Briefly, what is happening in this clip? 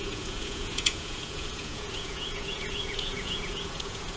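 Small birds pecking seed off a feeder tray, a patter of light taps.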